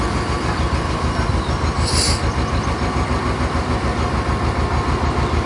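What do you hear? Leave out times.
A narrowboat's National 2DM two-cylinder diesel engine running steadily with an even exhaust beat.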